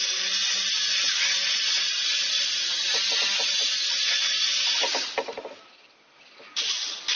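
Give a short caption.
Corded electric drill spinning a rotary cutting bit against a wooden door frame, grinding down the spot where the door was sticking.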